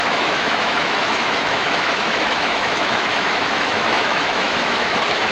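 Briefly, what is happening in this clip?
Small forest spring trickling and splashing down over rocks in a steady, unbroken flow.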